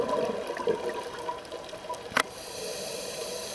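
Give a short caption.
Scuba diver breathing through a regulator underwater.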